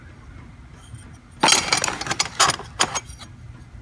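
Custom metal pedal pads and their hardware clinking and rattling as they are handled in their cardboard box: a quick run of sharp clinks starting about one and a half seconds in, with a last few near three seconds.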